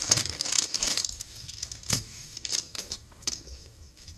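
Clear plastic zip-lock bag crinkling as a small die-cast toy car is worked out of it, followed by a few separate light taps.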